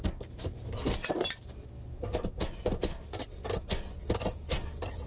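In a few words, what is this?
bearing puller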